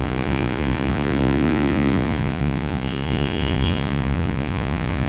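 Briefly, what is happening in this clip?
Road traffic passing below on a busy street.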